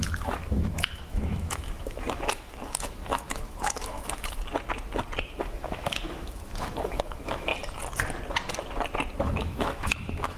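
A person chewing pan-fried dumplings, with many short, irregular wet mouth clicks.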